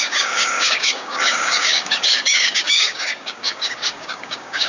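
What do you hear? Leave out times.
A flock of black-headed gulls calling without a break, many harsh, high screeching calls overlapping.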